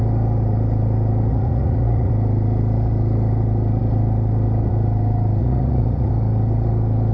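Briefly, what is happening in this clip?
ATV engine running steadily while riding, its note dipping and rising slightly a few times.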